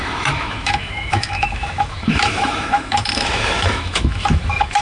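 Ratchet with an Allen bit clicking and working metal against metal while loosening the cylinder head bolts of a Suzuki RG500 engine. Scattered clicks, a quicker run of ticks a little after three seconds in, and one sharper click near the end.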